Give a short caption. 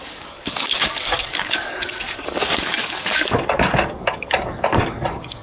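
Footsteps crunching through dry grass and twigs, with irregular crackles and snaps.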